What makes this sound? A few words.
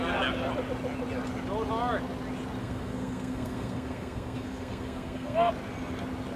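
baseball catch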